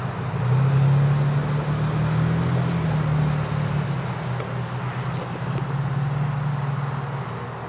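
Single-engine light propeller plane flying low overhead, its engine and propeller giving a steady drone that swells about half a second in and eases off near the end.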